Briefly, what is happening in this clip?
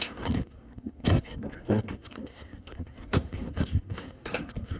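An electrical box being worked into a wall opening and tightened in place: irregular clicks, knocks and scrapes of handling and fastening.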